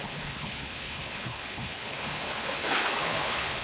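Steady low hiss with a faint low hum: background room tone with no distinct event, and a faint short sound about three seconds in.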